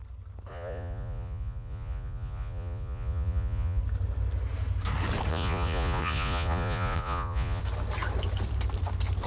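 Handling and rustling noise from an ice angler working a rod and reel to bring a hooked fish up through the ice hole, growing louder about four and a half seconds in, with one sharp click about six and a half seconds in, over a steady low rumble.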